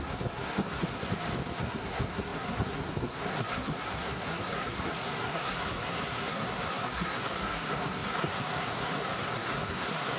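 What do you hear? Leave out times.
Tow boat's engine running steadily at speed, with wind buffeting the microphone and the rush of the wake.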